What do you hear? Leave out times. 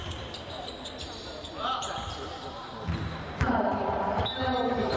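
A basketball being dribbled on a hardwood gym floor, with repeated bounces echoing in a large hall.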